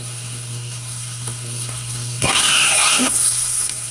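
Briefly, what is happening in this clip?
Automatic screw feeder running.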